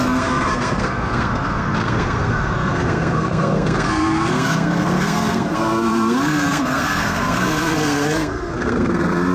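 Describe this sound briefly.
Dirt bike engine under way, its note rising with the throttle and dropping back again and again as the rider shifts and eases off, with stretches at a steady pitch. Wind and road noise on the bike-mounted camera run under it.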